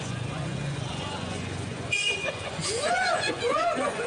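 Street traffic: a low engine hum, then a short vehicle horn toot about halfway through. In the last second a person's voice makes repeated swooping calls that rise and fall in pitch.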